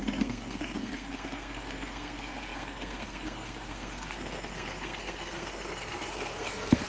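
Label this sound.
running water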